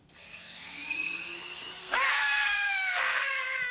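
A handheld rotary tool with a cutting disc spins up with a rising whine, then runs steadily. About two seconds in it gets louder as it cuts the plastic front mudguard to shorten it.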